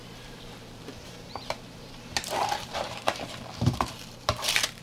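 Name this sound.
spatula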